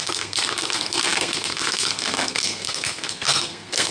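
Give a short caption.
Plastic packaging bag around a keyboard crinkling and crackling as it is handled and pulled open, with a few louder snaps of the plastic.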